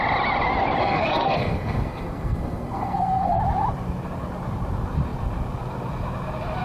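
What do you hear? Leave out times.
Electric RC truggy driving on gravel.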